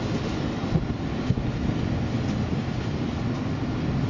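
Steady city background noise, a continuous rumble and hiss typical of urban traffic, with two brief knocks about a second and one and a half seconds in.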